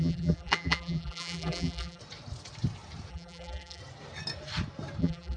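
Steel bricklaying trowel clinking against brick and scraping mortar as bricks are set into a mortar bed, with two sharp clinks about half a second in and lighter taps after.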